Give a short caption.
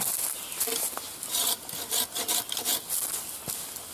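An Oregon folding pruning saw cutting by hand through a wooden log in push-pull strokes.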